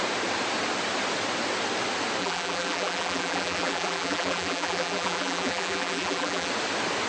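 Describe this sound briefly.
Steady rushing of a waterfall.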